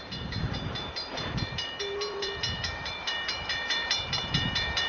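A bell rings rapidly and evenly, growing clearer about two seconds in, over the low rumble of a passenger train running away down the track.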